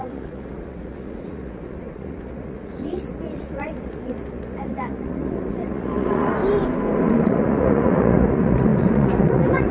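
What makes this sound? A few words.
engine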